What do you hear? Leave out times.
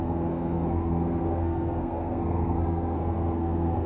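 Single-engine light airplane's piston engine and propeller running steadily in flight, a loud even drone heard inside the cockpit.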